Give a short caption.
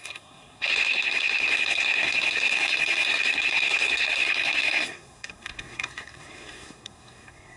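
Battery-powered pump motor of a Nerf Super Soaker Lightningstorm water blaster buzzing as it fires a stream. It runs in two bursts.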